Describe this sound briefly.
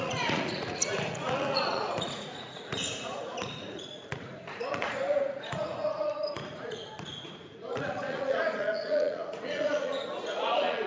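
Basketball bouncing on a hardwood gym floor amid players' and spectators' shouts, echoing in a large gym.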